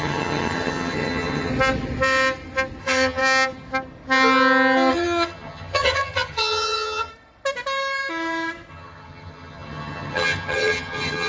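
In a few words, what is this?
truck horn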